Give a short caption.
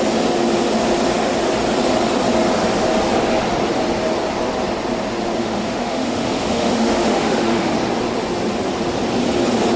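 MTR Tung Chung Line train standing at the platform with a steady loud hum from its onboard equipment.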